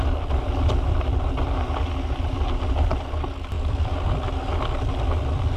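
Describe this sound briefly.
Steady wind rumble buffeting the microphone of a moving mountain bike, with the rolling noise of its tyres on a dirt trail.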